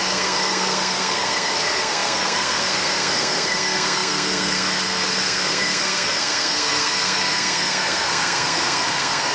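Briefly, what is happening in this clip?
Twin GM 6-71 Detroit Diesel two-stroke inline-six engines, coupled through a common gearbox to a 480-volt generator, running steadily and loudly with a high whine over the engine noise.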